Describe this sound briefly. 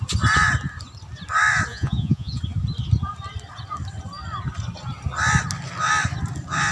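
A crow cawing repeatedly.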